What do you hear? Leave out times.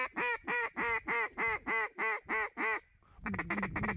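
Duck call blown close by in hen-mallard quacks: a descending run of about nine quacks, a faster run of quacks.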